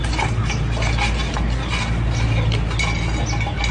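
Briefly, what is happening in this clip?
Outdoor yard ambience: a steady low hum with scattered sharp clicks and a few short high animal calls.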